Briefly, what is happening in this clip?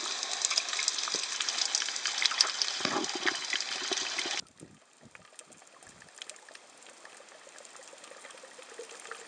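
Water sounds picked up underwater by a snorkeller's camera: a steady hiss dotted with many small clicks.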